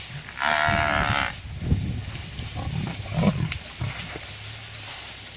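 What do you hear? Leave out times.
Lions attacking a Cape buffalo.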